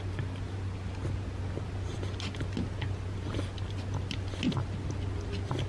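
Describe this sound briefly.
A cat licking and eating a churu treat off a plate: irregular wet smacks and tongue clicks, over a steady low hum. He sounds congested, breathing through a stuffy nose as he eats.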